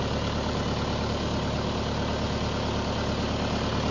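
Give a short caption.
Mahindra Yuvo Tech tractor's diesel engine running steadily as it pulls a loaded trailer through mud.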